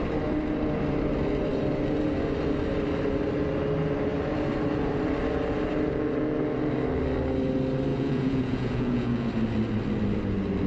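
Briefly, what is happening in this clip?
On-board motorcycle engine.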